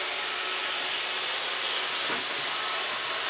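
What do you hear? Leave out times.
iRobot Roomba robot vacuum running over a wooden floor: a steady whirring hiss with a faint high whine. A few short knocks come through it now and then.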